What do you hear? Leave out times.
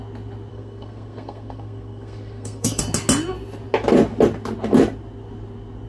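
A measuring spoon knocking against the rim of a stainless steel mixing bowl.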